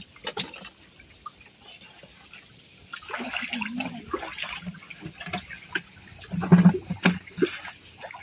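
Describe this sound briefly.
Shallow stream water splashing and sloshing in irregular bursts as a man wades through it and grabs at fish by hand.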